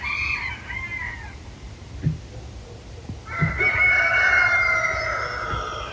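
A rooster crowing faintly: a short call near the start, then a long, drawn-out crow from about three and a half seconds in. Two soft knocks fall between them.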